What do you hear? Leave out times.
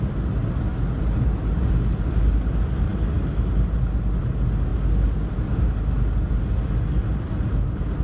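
Car engine and road rumble heard from inside the cabin of a Mercedes while driving.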